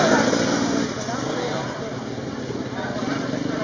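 Indistinct voices talking over the steady running of off-road motorcycle engines, louder in the first second.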